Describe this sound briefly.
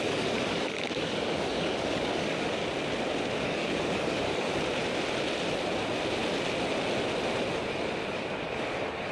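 Wind rushing over the microphone of a bike-mounted camera on a fast downhill ride, mixed with tyre noise on rough asphalt.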